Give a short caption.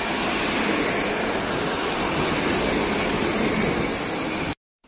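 A PKP Intercity EU160 Griffin electric locomotive and its passenger coaches run in along a station platform.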